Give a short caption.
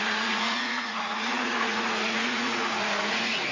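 Motorcycle engine revved hard and held at high revs, its pitch dipping and climbing back several times with the throttle, over a steady loud rushing hiss.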